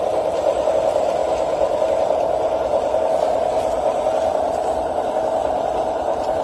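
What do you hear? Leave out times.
Small engine of a scale RC Caterpillar D9 crawler tractor running steadily as it tows a log-laden trailer, with rattling from the tracks and running gear.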